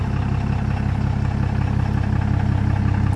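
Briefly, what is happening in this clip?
Dually pickup truck's engine running at low speed while turning with a gooseneck trailer hitched, its note stepping louder and quieter a few times.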